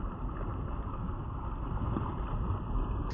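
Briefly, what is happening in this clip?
Muffled rumble of wind and sea water on an action camera's microphone as a surfboard is pushed through shallow surf.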